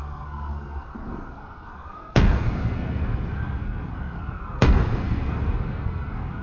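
Distant emergency sirens wailing over a low hum, cut by two deep cinematic impact hits about two and four and a half seconds in, each decaying slowly.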